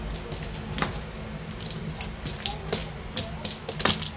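A cat's paws and claws scrabbling and tapping on a hard floor as it pounces and bats at a string toy: a run of quick, sharp clicks and scratches, the loudest about a second in and near the end.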